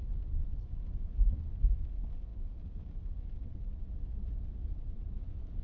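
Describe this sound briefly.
Low, steady rumble of a car driving slowly on a wet road, heard from inside the cabin through a dashcam microphone.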